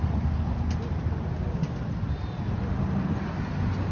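Steady low hum of vehicle engines running, with road traffic noise around it; a couple of faint clicks about a second in.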